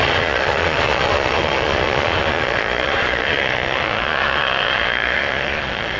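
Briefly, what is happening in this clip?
Airliner engines running loud and steady, a thin high whine over a broad rush.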